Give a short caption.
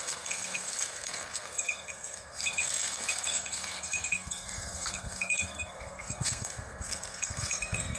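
A small bell on a goat's collar clinking and ringing irregularly as the goat moves and feeds, with scattered sharp clicks.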